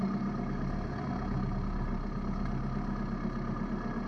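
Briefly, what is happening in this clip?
New Holland Boomer 50 compact tractor's diesel engine running steadily while pulling a two-row corn planter through the field.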